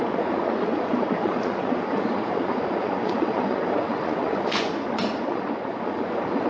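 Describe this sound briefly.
Shallow forest stream running steadily over rock slabs.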